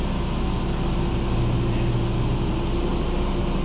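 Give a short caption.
Mobile crane's diesel engine running steadily while the crane holds a boat in its slings.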